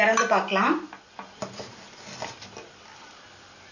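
A few light metal clinks from a Prestige Deluxe Alpha stainless steel pressure cooker as its whistle weight is set on the steam vent.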